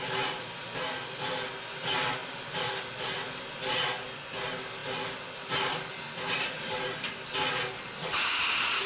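Ex-C&NW #1385, a 4-6-0 steam locomotive, puffing with short uneven chuffs as it moves slowly. About eight seconds in comes a short, loud burst of steam hiss.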